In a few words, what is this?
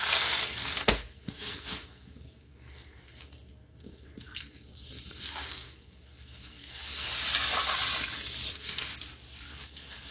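sponge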